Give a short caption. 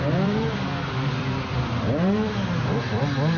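Several small two-stroke moped engines revved up and down again and again, their rising and falling pitches overlapping.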